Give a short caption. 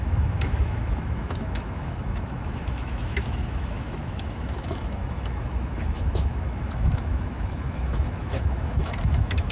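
Hand tools and engine-bay parts being handled.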